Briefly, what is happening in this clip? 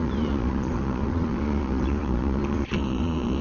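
A flock of Canada geese flying overhead, honking now and then over a steady background hum.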